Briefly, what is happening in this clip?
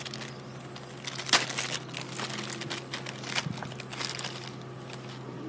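Hands working potting soil and handling petunia plants in a container.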